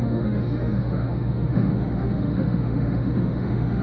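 Steady low hum with a fast, even throb, from the aquarium's air pump and filter equipment, with faint indistinct voices over it.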